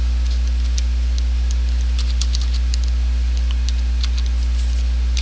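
Computer keyboard keys clicking in short runs as a name is typed, over a steady low hum.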